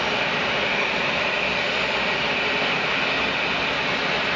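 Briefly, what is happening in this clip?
Boeing 737-800's two CFM56-7B turbofan engines running at taxi thrust: a loud, steady jet whine and rush as the airliner starts to taxi.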